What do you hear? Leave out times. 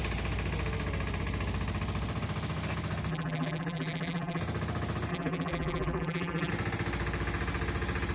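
Small boat motor running steadily with the boat under way, a fast, even pulsing held at one speed throughout.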